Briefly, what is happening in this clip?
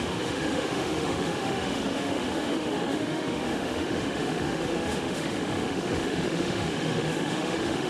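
Container wagons of a long intermodal freight train rolling past at speed: a steady rumble and clatter of wheels on the rails, with faint high wheel ringing.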